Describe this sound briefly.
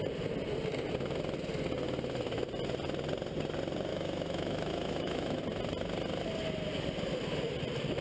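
Sodi RT8 rental kart engine heard onboard at racing speed, its pitch climbing along the straights and dropping off into the corners over and over, with wind and road noise.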